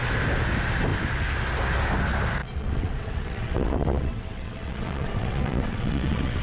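Toyota Land Cruiser and Toyota Hiace 1KD diesel van driving past over a rough dirt track, engine and tyre rumble heavy and continuous. The sound breaks off abruptly about two and a half seconds in, and the van's noise swells as it comes closer.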